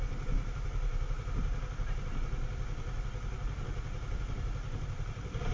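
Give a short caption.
Motorcycle engine running at low speed in slow town traffic over a steady low rumble. Its note eases off for a while.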